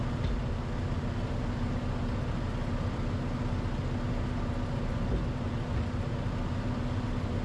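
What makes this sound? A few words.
truck engine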